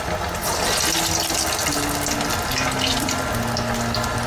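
Freshly added veg Manchurian balls frying in a stainless steel pot of hot oil: a steady sizzle full of quick crackles and pops, louder from about half a second in.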